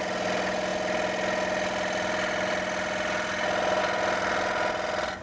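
Scroll saw running steadily with its blade cutting through thin wood, a buzzing hum with a hissing rasp, cutting off abruptly near the end.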